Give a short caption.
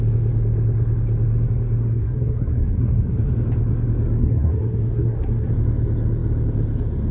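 Car interior noise while driving on a dirt road: a steady low rumble of engine and tyres, with a few faint clicks and rattles.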